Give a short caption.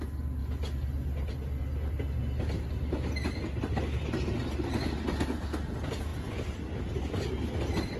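Metra diesel commuter train pulling out.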